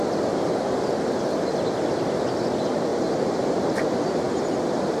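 Steady rush of river water flowing at a waterfall and over a pebble shallows.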